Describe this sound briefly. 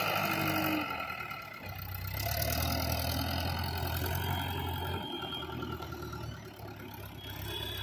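Tata TH86 backhoe loader's diesel engine running under work, revving up and settling back several times, with a few abrupt breaks in the sound.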